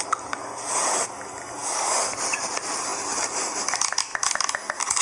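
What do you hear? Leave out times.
Close-miked ASMR sounds: a dense stream of small, crisp clicks and crackles.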